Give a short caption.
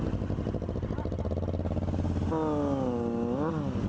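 Yamaha WR250R single-cylinder engine heard from the rider's seat, revving up and down through the gears with its pitch climbing and dropping repeatedly.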